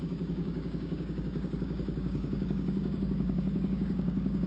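Bajaj Pulsar AS200's single-cylinder engine idling steadily, with an even, rapid exhaust pulse.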